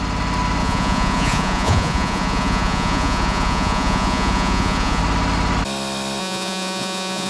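Wood-Mizer LT35 portable sawmill's engine running steadily, with a single knock about one and a half seconds in. About two-thirds of the way through, the sound drops abruptly to a quieter, smoother hum.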